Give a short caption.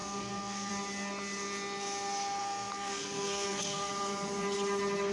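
4-axis, eight-spindle CNC wood carving machine running, a steady mechanical drone of several held tones over a hiss of spinning router spindles cutting wood.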